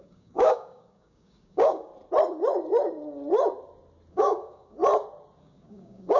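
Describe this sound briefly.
Dog barking.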